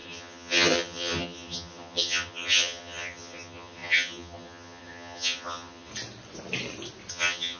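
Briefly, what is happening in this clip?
Scattered wet smacks, slurps and chewing from people eating rice and chicken curry by hand.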